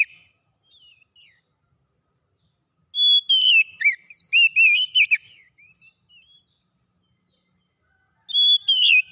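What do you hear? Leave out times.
Oriental magpie-robin singing.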